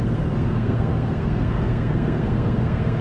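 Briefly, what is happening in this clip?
Steady road and engine noise inside a car cruising at highway speed: tyre roar with a low, even engine hum.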